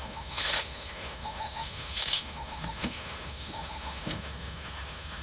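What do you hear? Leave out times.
Outdoor nature ambience: a steady high-pitched insect chirring with a few sharp clicks.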